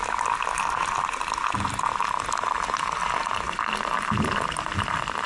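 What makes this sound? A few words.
samovar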